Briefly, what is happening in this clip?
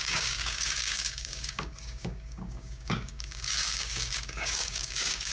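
Clear plastic bag crinkling and rustling as it is pulled off a figure and handled.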